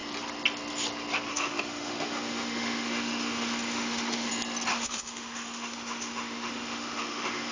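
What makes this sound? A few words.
dog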